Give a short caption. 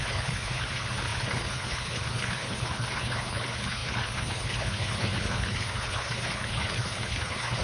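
Floating lake fountain's jet falling back onto the water, a steady rain-like hiss of spray on the surface, over a steady low hum.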